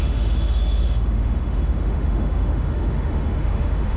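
A steady low rumble, with a faint high ringing tone at the start that fades out within about a second.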